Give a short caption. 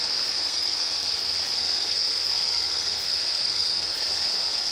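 A steady high-pitched whine runs without change, with a faint low hum underneath.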